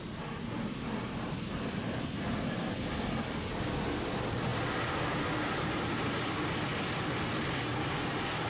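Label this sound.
car wash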